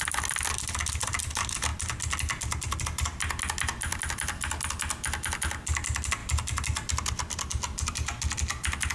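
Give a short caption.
Fast typing on a Razer BlackWidow V3 Mini with Razer Green clicky mechanical switches, giving rapid sharp clicks. Half the keyboard has PBT keycaps and half has ABS Phantom keycaps, so the two halves sound slightly different.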